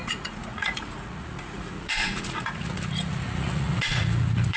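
A hand hammer striking a steel steering knuckle braced on a sledgehammer: a series of sharp, irregularly spaced metal-on-metal blows, pounding out a seized ball joint that is hard to remove. A steady low hum runs underneath from about two seconds in.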